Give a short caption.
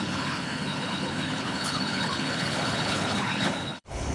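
Inside a Singapore MRT North East Line train car.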